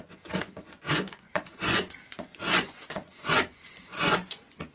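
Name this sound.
carving gouge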